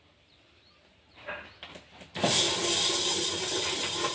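Popcorn machine switched on a little over two seconds in, running with a loud, steady mechanical rattle.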